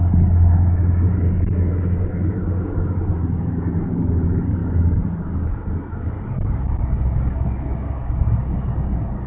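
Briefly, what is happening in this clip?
A car travelling at highway speed, heard from inside the cabin: steady road and engine rumble.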